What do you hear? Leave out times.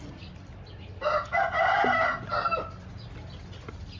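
A meat cleaver chopping pork ribs on a wooden chopping board.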